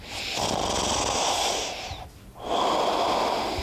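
A person breathing loudly: two long, noisy breaths of about two seconds each, with a short pause between them.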